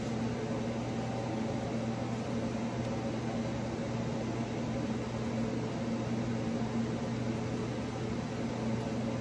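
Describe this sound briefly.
Steady mechanical hum of a running motor.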